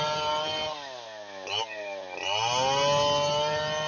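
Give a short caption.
Stihl 070 two-stroke chainsaw cutting through a log.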